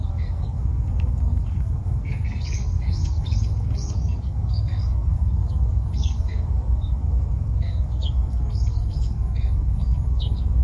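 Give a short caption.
Small birds chirping on and off over a steady low rumble.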